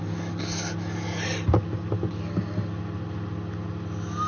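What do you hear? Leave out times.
A steady low hum, with scattered faint clicks and brief rustling noises over it.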